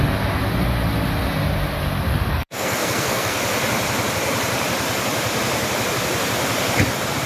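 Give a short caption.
Muddy floodwater rushing steadily down a concrete-lined wadi channel swollen by storm rain.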